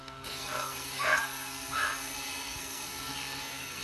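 A dog barks three short times in the first two seconds over the steady hum of an electric swing-gate opener's motor, which is pushing a chain-link gate open.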